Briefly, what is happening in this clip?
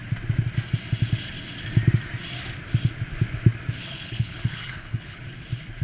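Skis hissing and scraping over packed snow at speed, with wind rumbling on a body-worn camera's microphone and sharp low thumps scattered through the run.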